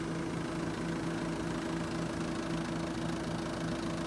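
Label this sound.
diesel engine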